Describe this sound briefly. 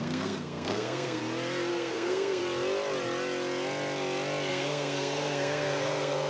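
Tube-chassis off-road buggy's engine revving hard under load as it spins its tyres up a steep dirt hill, the pitch swinging up and down with the throttle.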